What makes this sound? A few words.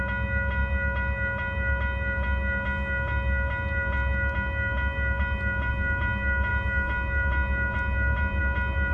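locomotive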